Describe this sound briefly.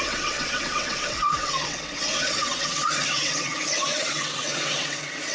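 Cylinder honing machine working a motorcycle cylinder bore: the honing stones squeal against the bore in short, wavering bursts over a steady hiss of coolant.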